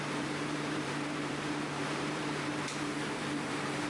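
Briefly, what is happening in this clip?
Jensen 9364 multi-stage ultrasonic washing line running: a steady machine hum with two low tones, one an octave above the other, over a broad hiss.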